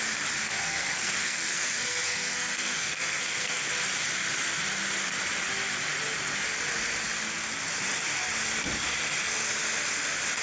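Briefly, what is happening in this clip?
Marinated chicken tikka pieces sizzling steadily in oil in a wide frying pan.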